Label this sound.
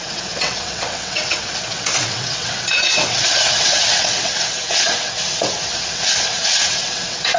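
stirring spoon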